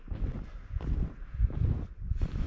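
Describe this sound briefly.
Snowshoe footsteps crunching and thudding on packed snow at a steady walking rhythm.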